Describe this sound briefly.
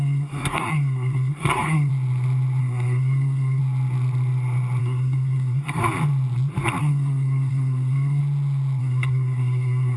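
Sea-Doo personal watercraft running at speed, its engine a steady drone whose pitch dips and climbs back several times as it crosses waves. Water splashes sharply at those moments.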